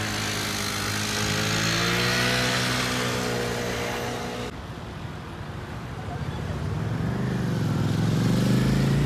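Street traffic: a road vehicle's engine running, its note rising a little and then holding, until it cuts off abruptly about four and a half seconds in. Then a car's engine pulling away, rising in pitch and getting louder toward the end.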